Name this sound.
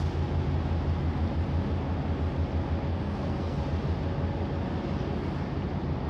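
ship engine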